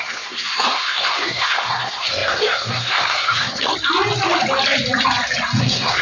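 Floodwater standing inside a house, sloshing and splashing in short, irregular swishes as it is stirred.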